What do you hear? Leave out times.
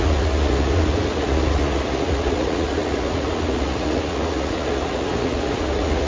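Steady rushing noise of running ceiling fans filling the room, even throughout with no distinct events.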